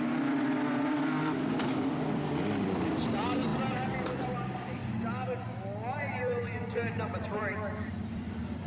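A pack of wingless sprint cars racing at full throttle on a dirt track: a loud, steady engine drone that drops a little about halfway through.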